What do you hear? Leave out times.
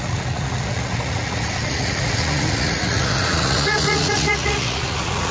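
Steady engine and tyre hum of a car driving in rain, heard from inside the cabin.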